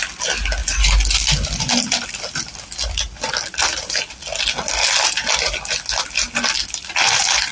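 Small plastic bags of diamond-painting drills crinkling and rustling as they are handled and packed away, with many small clicks and taps throughout.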